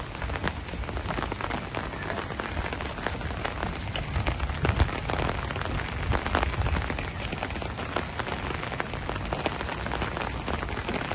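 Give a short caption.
Heavy, steady rain falling on pavement and parked cars, a continuous hiss full of fine drop ticks.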